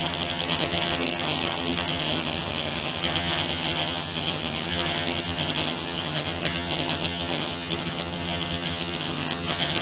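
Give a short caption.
Freight cars of a long mixed manifest train rolling past close by: steady rumble of steel wheels on the rails, with rhythmic clacking and a few louder clanks.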